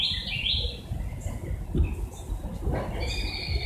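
A bird chirping outdoors: a short run of three quick, evenly spaced notes in the first second, then another call about three seconds in, over low background noise.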